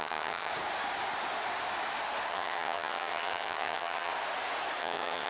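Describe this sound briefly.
Stadium crowd cheering loudly and steadily, a home crowd celebrating a Buffalo Bills touchdown.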